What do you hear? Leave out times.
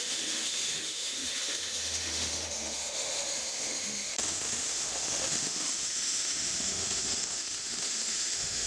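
Small clockwork model locomotives running on a garden railway track: the wound spring motor whirring and the wheels and tinplate bodies rattling along the rails. The sound changes with each locomotive.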